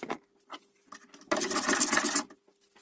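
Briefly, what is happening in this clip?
Things being handled on a wooden workbench.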